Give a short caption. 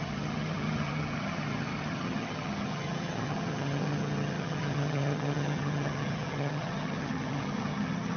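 8 hp Honda four-stroke outboard motor running steadily under way, pushing a small open boat.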